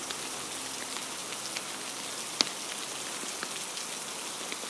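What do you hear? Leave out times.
Steady rain hiss with scattered sharp pops from a crackling log fire.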